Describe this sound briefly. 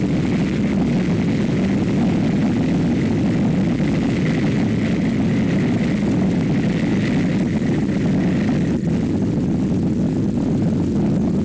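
Zenit rocket's first-stage engines heard from the ground during ascent: a steady, deep rumble.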